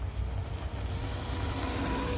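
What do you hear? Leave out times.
Razor MX350 electric mini dirt bike riding past, its electric motor whining steadily and its chain and tyres running on gravel.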